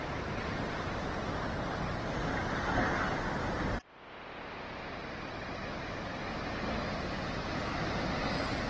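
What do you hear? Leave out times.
Heavy surf breaking on rocks: a steady roar of waves and churning white water.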